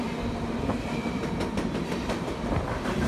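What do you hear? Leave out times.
Freight train of covered hopper cars rolling past at close range: a continuous rumble of steel wheels on rail under a steady hum, with clusters of clicking as wheel sets pass over rail joints.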